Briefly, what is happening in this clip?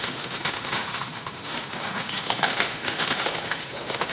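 Aluminium foil crinkling and crackling as hands squeeze and fold it: a dense, continuous run of fine crackles, over a faint steady hum.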